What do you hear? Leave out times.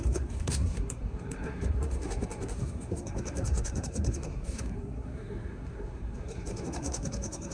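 Scratch-off lottery ticket being scraped in short, irregular strokes to uncover the play area, with a couple of sharp clicks.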